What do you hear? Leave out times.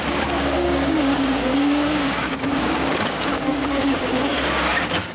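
John Deere 325G compact track loader's diesel engine running under load with a wavering pitch, with crushed driveway stone spilling from its tilted bucket onto the gravel.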